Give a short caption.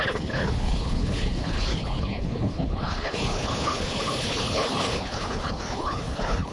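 Surf breaking and washing around people wading in the sea, a steady low rumble of waves and wind on the microphone.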